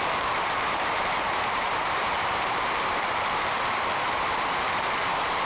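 Full football stadium crowd making a loud, steady wall of noise, cheering and singing merged together.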